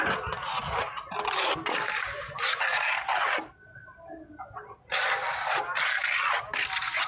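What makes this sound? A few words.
trowel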